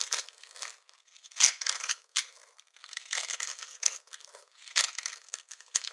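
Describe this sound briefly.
Dry soap being cut and crushed.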